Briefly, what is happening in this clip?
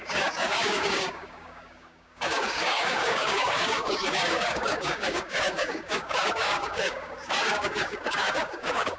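Speech: a man lecturing in phrases broken by short pauses, over a faint steady low hum.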